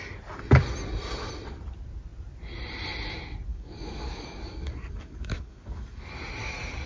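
A person breathing close to the microphone, soft in-and-out breaths every second or two, with a sharp knock about half a second in.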